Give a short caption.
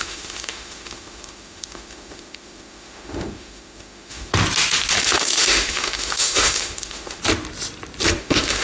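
Hands squeezing, stretching and pressing purple fluffy slime with small beads mixed in: a run of sticky crackling and popping clicks.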